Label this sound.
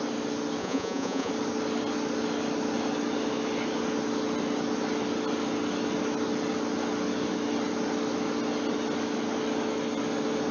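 spray gun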